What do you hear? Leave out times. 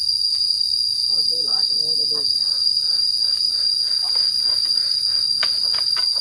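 Steady, high-pitched chorus of insects, a continuous drone that does not let up.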